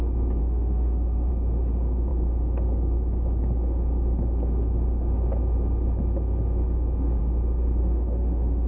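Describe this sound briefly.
Onboard running sound of a Sotetsu 9000 series electric commuter train, with Hitachi IGBT VVVF inverter control and right-angle cardan drive, at a steady pace. A continuous heavy rumble comes from the wheels and rails, with faint steady whining tones over it.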